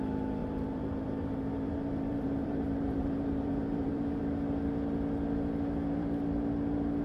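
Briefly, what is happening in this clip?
Ducati Multistrada V4 Rally's 1158 cc V4 engine pulling hard in sixth gear at high motorway speed.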